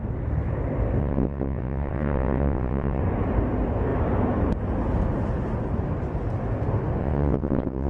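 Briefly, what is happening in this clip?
Boeing 767-300ER freighter's two jet engines running at high power on the takeoff roll, heard from a distance as a steady deep rumble.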